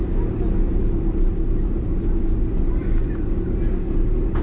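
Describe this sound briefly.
Steady cabin noise inside a Boeing 747-400 taxiing after landing: the jet engines and cabin air make a constant low rumble with a steady hum. Faint passenger voices run underneath.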